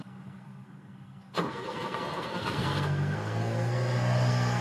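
Subaru Sambar dump truck's carbureted engine cranking on the starter for about two seconds on a cold start, then firing up and settling into a steady idle. It catches easily on freshly replaced plugs, wires, cap and rotor.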